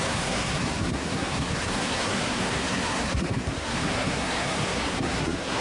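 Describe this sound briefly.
Large storm swells breaking and crashing against rock cliffs, a continuous loud wash of surf and spray. Strong wind buffets the microphone in irregular gusts.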